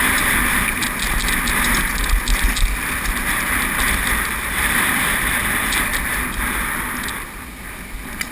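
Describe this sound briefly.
Mountain bike running fast down a loose gravel track: a steady rush of wind on the action camera's microphone, with the tyres on the stones and the bike rattling and knocking over bumps.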